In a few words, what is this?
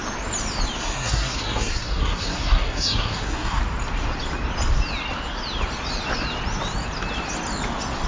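bird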